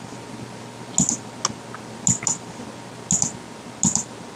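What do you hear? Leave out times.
Computer mouse clicking.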